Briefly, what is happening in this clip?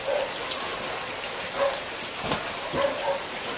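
Steady rain pattering on a corrugated roof, an even hiss throughout, with a few short low sounds and faint clicks over it.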